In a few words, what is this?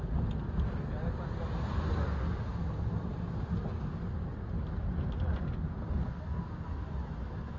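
vehicle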